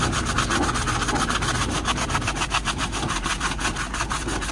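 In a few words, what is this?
hand sanding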